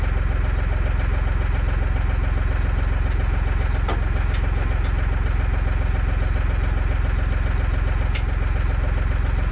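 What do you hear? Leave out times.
An engine running steadily.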